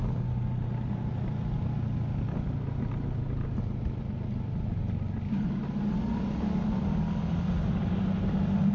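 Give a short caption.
ATV (quad bike) engine running under way.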